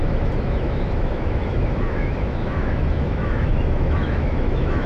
at the edge, mariborski otok, river drava - water flow, dam outlet, distant thunder
(Sony PCM D50, Primo EM172)
Maribor, Slovenia, 10 April 2017, 17:35